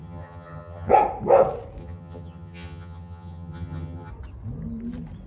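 A dog barking twice in quick succession about a second in, followed by faint clicks and a low wavering sound.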